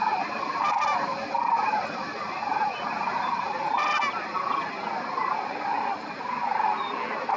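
A flock of sandhill cranes calling, many overlapping calls in a continuous chorus, with a few nearer, louder calls standing out about a second in, around the middle, and near the end.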